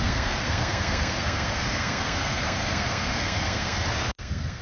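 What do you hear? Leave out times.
Storm runoff from heavy rain pouring down tiered rock ledges in many small waterfalls: a steady rushing splash of water, with gusts of wind rumbling on the microphone.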